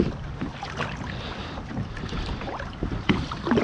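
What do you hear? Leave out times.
Water sloshing and splashing around a person's legs as they climb out of a plastic Hobie kayak and wade beside it, with hollow knocks of gear and a stake-out pole against the hull.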